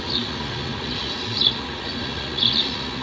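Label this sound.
bird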